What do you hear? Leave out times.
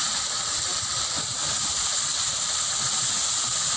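Flour-battered squid deep-frying in hot oil in an aluminium wok: a steady sizzle, with a few faint clicks as metal tongs turn the pieces against the wok.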